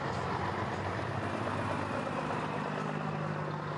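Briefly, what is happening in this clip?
A convoy of heavy trucks drives past with diesel engines running, their engine notes rising and falling as each passes.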